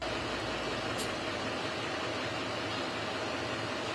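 Steady outdoor background noise with a faint steady hum, cutting in abruptly just after the start.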